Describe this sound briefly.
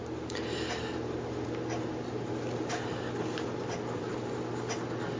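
Orange Crayola wax crayon rubbing on cotton quilting fabric in small overlapping circles.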